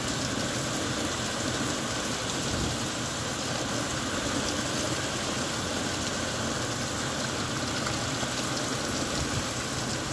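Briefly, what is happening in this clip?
Heavy rain pouring steadily onto pavement and puddles, a dense, even hiss of falling water.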